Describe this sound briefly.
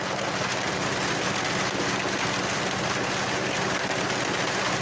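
A small engine running steadily under a loud, even hiss.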